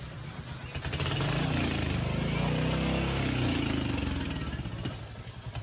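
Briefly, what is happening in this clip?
Small motorcycle engine heard from the pillion seat, running under throttle. Its pitch and loudness rise and fall several times as it speeds up and eases off.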